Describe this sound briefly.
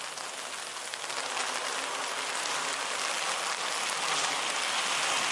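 Rally car at speed on a gravel stage: the engine revs up hard and drops back again and again as it shifts through the gears, over a steady rush of tyre and gravel noise.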